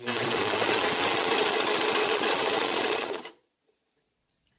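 Serger (overlock machine) running at a steady speed, stitching through the layers of a knit neckband and garment; it starts just after the beginning and stops about three and a half seconds in.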